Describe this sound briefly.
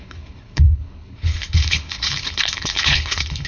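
Trading cards being handled and set down on a table mat with light clicks and a few soft knocks.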